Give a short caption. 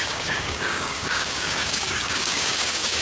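Mountain gorilla sounds.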